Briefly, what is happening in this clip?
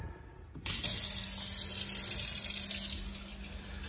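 Kitchen faucet turned on and running into a stainless-steel RV sink, a steady rush of water with a low hum under it, to test whether the drain is still clogged after the trap was refitted. A knock and a heavier thump come first.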